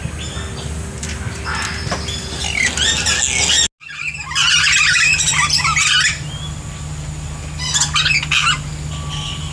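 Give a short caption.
Lories (captive parrots) screeching.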